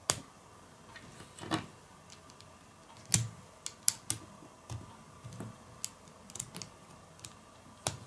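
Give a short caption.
Plastic K'nex pieces clicking and snapping together by hand as connectors and rods are fitted: scattered light, irregular clicks.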